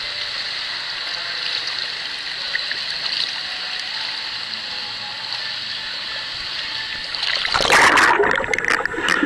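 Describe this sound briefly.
Indoor pool ambience with a swimmer's freestyle splashing.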